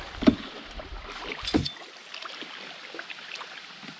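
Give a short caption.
Canoe paddling on a river.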